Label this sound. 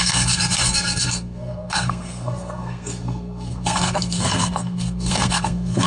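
stirring and knife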